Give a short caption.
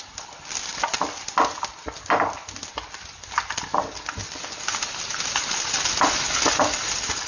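Shredded carrots and peas sizzling in hot oil in a frying pan, stirred with a metal spoon that scrapes and knocks against the pan.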